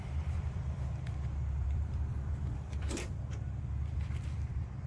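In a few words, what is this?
tailgate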